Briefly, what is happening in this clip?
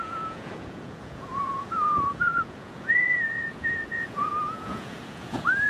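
A person whistling a tune: single clear notes that step, slide and waver, over the wash of sea waves and wind.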